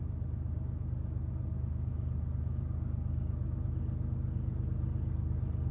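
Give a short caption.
Diesel locomotive engine running steadily with a deep, low hum, growing slowly louder as it draws nearer.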